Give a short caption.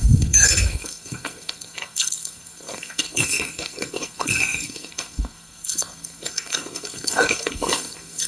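A metal fork clinking and scraping on a ceramic plate in many short strokes, with bouts of chewing of oven chips in between.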